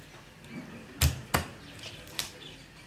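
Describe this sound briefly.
Knife chopping raw chicken on a wooden chopping block: about seven sharp knocks at an uneven pace.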